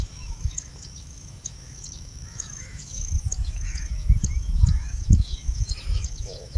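A cricket chirping in a steady rhythm, about two short high chirps a second, with a few faint bird calls. Soft low knocks come through around the middle.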